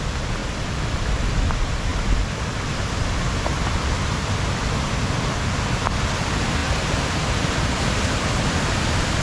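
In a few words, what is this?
river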